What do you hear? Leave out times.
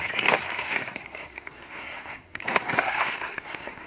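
Large common carp being handled on a wet plastic tarp: irregular rustling of the plastic and wet slaps.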